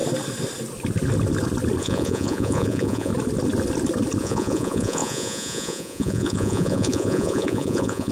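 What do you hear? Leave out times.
A scuba diver breathing through a regulator underwater.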